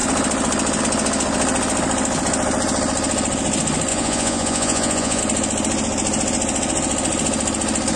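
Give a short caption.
The Lombardini 5LD 825-2 two-cylinder air-cooled diesel of a BJR F 3800 compact tractor, running steadily while the tractor drives along, heard from the driver's seat.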